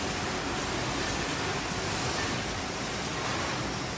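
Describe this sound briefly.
Steady, even rushing noise of a kettle-chip production line's machinery running, with no distinct knocks or rhythm.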